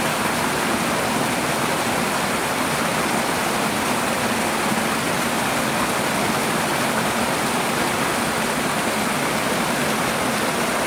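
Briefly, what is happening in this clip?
Two small twin waterfalls pouring over rocks into a shallow pool, a steady splashing rush of water.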